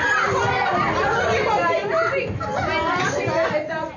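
Many children's voices chattering and calling out over one another during a game, with no single speaker standing out.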